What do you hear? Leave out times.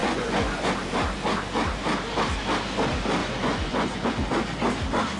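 Steam locomotive hauling the train at speed.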